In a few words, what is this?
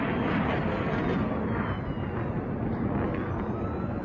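jet aircraft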